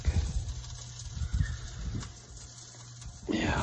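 Low rumble of wind buffeting the microphone outdoors, with a few faint clicks.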